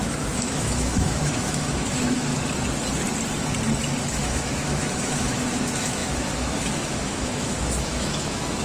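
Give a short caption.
Indoor swimming-pool ambience: a steady wash of water lapping and sloshing at the pool edge, with a low steady hum and faint distant voices.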